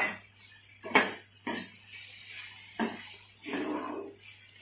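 A perforated metal spoon scraping and stirring a vegetable mixture in a metal kadhai, giving a series of irregular scrapes and knocks against the pan about once a second.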